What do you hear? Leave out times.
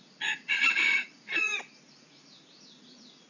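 Junglefowl roosters crowing.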